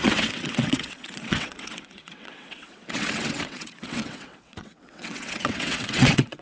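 Newspaper-print wrapping crinkling and rustling in three bursts as hands pull a small winter fishing rod out of it and fold it aside.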